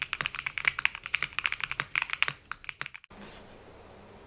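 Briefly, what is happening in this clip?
Typing on a custom Matrix 6XV 3.0 Corsa mechanical keyboard: Nerrysicles franken switches (Cherry top housing, Tangerine bottom, Nebula stem), aluminium plate, Cherry stabilisers and CRP keycaps, giving rapid soft, creamy clacks.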